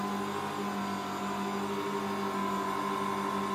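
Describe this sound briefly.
Ankarsrum 6230 stand mixer running steadily while kneading bread dough: its motor turns the bowl against the roller with a steady hum and a few held tones.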